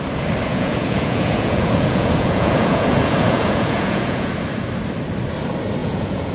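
Ocean surf breaking and washing up a sandy beach. The wash swells to its loudest around the middle and then eases off.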